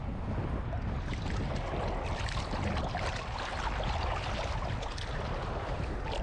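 Wind buffeting the microphone as a steady low rumble, over the wash of shallow surf, with water sloshing and splashing close by as a snook is held by hand in the water and let go.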